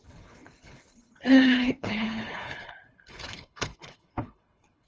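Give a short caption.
Small plastic craft containers being handled.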